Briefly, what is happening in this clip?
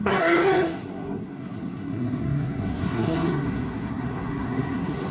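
Roadside traffic noise.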